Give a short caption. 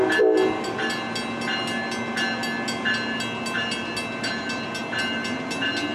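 Amtrak Northeast Regional train of Amfleet coaches rolling past, wheels clattering over the rails, with steady high-pitched ringing tones throughout.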